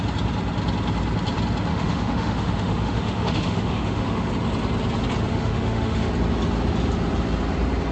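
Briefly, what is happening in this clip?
Red Massey Ferguson tractor running a PTO-driven wood chipper, the engine working steadily under load as the chipper blows chips out of its chute.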